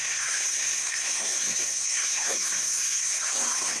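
Water spraying out of the open end of a black polyethylene water pipe and splashing into a ditch, a steady rush of water.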